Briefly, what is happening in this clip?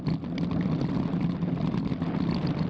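Mountain bike rolling over a loose gravel dirt track: a steady low rumble of tyres on stone with constant small knocks and rattles from the bike and its camera mount, and wind on the microphone.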